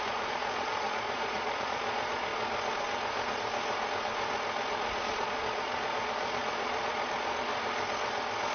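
Wood lathe running steadily while the turning wooden vase is sanded by hand with sandpaper.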